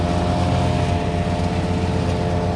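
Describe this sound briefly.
Lumag Rambo HC15 petrol wood chipper with its 15 hp engine running steadily.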